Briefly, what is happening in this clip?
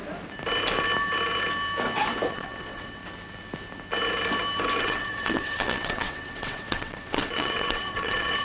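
A telephone bell ringing repeatedly for an incoming call that goes unanswered for a while.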